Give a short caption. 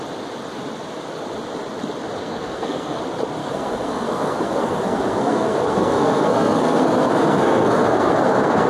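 Pacific Ocean surf breaking and washing up the beach.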